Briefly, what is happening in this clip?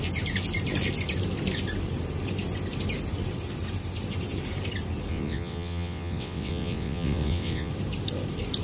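A crowd of hummingbirds at feeders.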